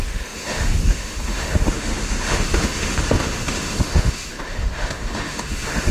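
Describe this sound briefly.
Commencal mountain bike riding fast down a dirt and stony trail: tyre noise over the ground, with the bike rattling and knocking unevenly over bumps throughout.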